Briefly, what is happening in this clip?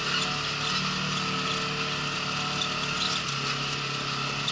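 Polaris RZR side-by-side engine running steadily as it drives a rough gravel trail.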